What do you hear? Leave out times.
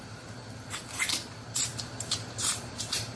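Close-up eating sounds: wet lip smacks and mouth clicks from chewing and sucking food off the fingers, a quick irregular series of short crisp clicks over a low steady hum.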